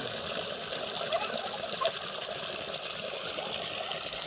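Water from a hose pouring steadily into a plastic bucket, filling it.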